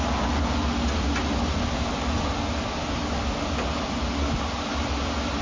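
A steady low hum and rumble, with a few light metallic clicks of tongs working food on a small charcoal grill.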